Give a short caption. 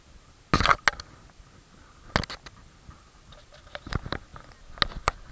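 Handling noise on a handheld camera's microphone: a few sharp knocks and bumps.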